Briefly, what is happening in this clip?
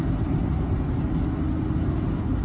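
Road noise inside a car cruising at highway speed: a steady drone of tyres and engine with a constant low hum and no change in pace.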